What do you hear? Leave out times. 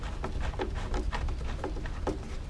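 Phillips screwdriver turning a small retaining bolt into a lawnmower's plastic air-filter housing.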